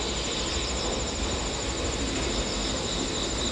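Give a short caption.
Insects trilling steadily and shrilly over a low outdoor rumble.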